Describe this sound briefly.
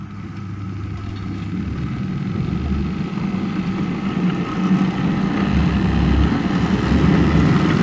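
HO scale model goods train running on its track, a steady rolling, rumbling sound of wheels on rails with the hum of the locomotive motors.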